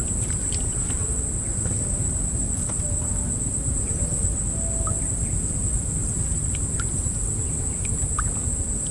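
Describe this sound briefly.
Steady high-pitched insect chorus over a low rumble of wind on the microphone.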